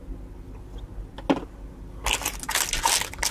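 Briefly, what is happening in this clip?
A 2021 Topps Series 1 baseball card pack's foil wrapper being torn open and crinkled.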